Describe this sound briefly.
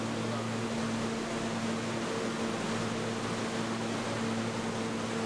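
New York City subway station platform: a stopped R train with its doors open gives a steady electrical hum.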